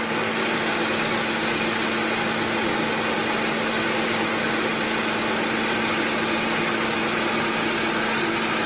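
Hyundai Atos fuel-injected engine idling steadily, its idle speed just turned down by tightening the idle air adjustment screw on the throttle body.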